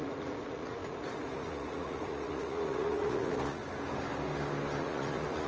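Car engine and road noise heard from inside a moving car: a steady hum that swells briefly about two and a half seconds in.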